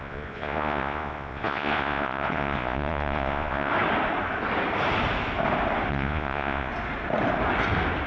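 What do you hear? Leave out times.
Padel rally in a large echoing hall: repeated sharp hits of the ball off solid padel rackets.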